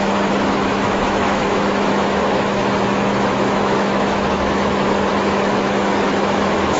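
Induction cooktop running under a pot of water, giving a steady low electrical hum with a faint fan hiss. About seven seconds in, the hum's tone drops out and a higher hiss takes over.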